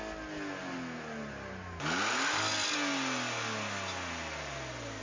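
Car engine revved while parked: the revs fall away from a high rev at the start, then a second sharp blip about two seconds in that slowly dies back down, heard at the exhaust tips. The sound cuts off suddenly just before the end.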